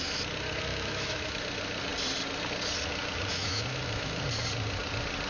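A VW Beetle's 1.8-litre turbo four-cylinder engine idling while carburetor cleaner is sprayed from an aerosol can over its vacuum fittings in about seven short hisses, as a test for a vacuum leak. The engine note rises and falls slightly about three and a half seconds in.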